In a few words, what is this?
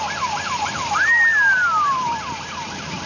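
siren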